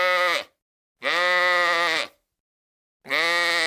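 A sheep bleating three times, each call about a second long and fairly steady in pitch, dipping slightly at its end.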